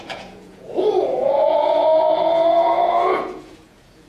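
A kagura performer's voice chanting one long drawn-out note, scooping up at the start and held nearly level for over two seconds before breaking off.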